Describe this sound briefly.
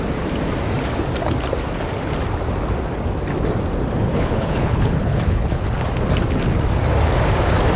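Wind buffeting the microphone over rough, choppy sea, with the wash of waves and surf.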